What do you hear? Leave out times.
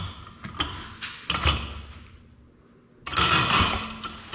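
Metal hand tools and parts being handled, with a few separate clinks and knocks.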